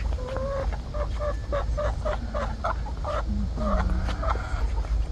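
Chicken clucking faintly: a quick run of short clucks, a few per second, that stops about four seconds in.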